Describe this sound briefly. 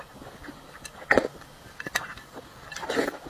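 Close-miked eating sounds.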